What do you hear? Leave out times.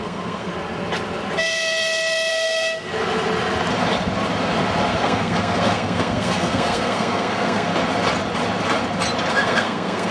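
TU7 narrow-gauge diesel locomotive hauling coaches past.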